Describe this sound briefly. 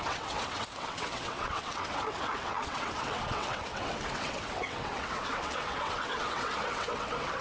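Labrador-type dogs panting rapidly and continuously, close by.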